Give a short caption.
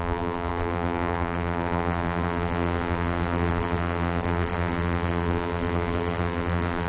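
M4 line metro train running at speed, heard from inside the passenger car.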